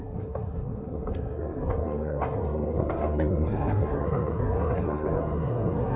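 Steady low drone of the river cruise boat's engine running, growing a little louder about one and a half seconds in, with a few light knocks on board.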